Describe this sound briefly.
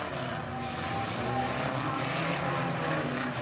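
Several pre-1976 banger racing cars' engines revving hard together as they race in a pack on a dirt track, many overlapping engine notes rising and falling.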